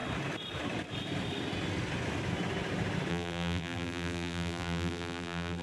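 Steady rushing noise of road traffic.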